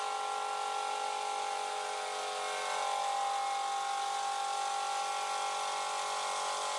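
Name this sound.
electric motor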